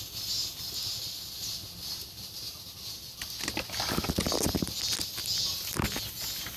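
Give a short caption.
A steady faint high pulsing hiss runs throughout.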